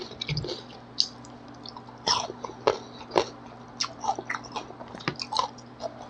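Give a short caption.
Close-miked biting and chewing of crisp, unripe green mango slices: an irregular run of sharp crunches and chews.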